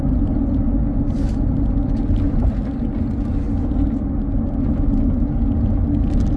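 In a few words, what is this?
car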